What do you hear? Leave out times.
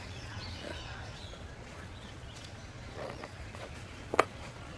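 Birds chirping in scattered short calls over a steady low rumble.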